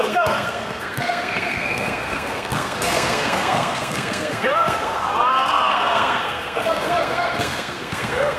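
A basketball being dribbled on the hard floor of a large gym during a game, with players' and spectators' voices throughout.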